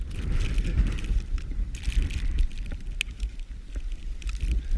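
Skis running through deep powder snow, a steady hiss that swells and fades, over a low wind rumble on the action camera's microphone, with a few sharp ticks.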